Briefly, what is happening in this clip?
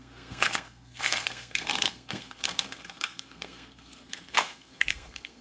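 Handling noise as hands work plastic parts and hoses on an ATV.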